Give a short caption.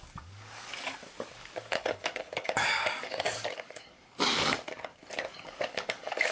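Plastic Coca-Cola bottle being handled and its cap twisted: crackling of the plastic and small clicks.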